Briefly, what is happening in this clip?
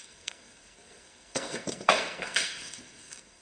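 Small clicks and scrapes of handling as the canopy is worked loose and pulled off a micro quadcopter frame.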